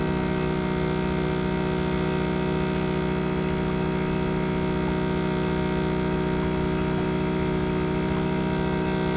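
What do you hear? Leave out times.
Boat engine running steadily under way, with a deep rumble under a constant drone.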